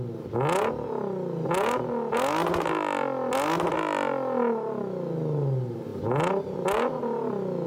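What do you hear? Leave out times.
Lexus IS350's 3.5-litre V6, breathing through a Tsudo mid-pipe with the rear mufflers deleted, idling steadily at operating temperature.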